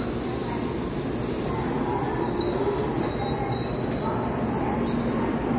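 N700-series Shinkansen train pulling slowly out along the platform on an out-of-service run, a steady running noise of its wheels on the rails and its traction equipment.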